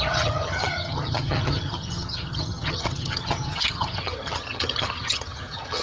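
Close mouth sounds of a man chewing and eating: a stream of wet smacks and clicks. A low hum runs under the first four seconds.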